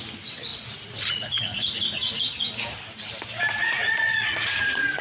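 A quick run of high, repeated bird chirps, then a rooster crowing in one long held call about three and a half seconds in, with a few sharp clicks.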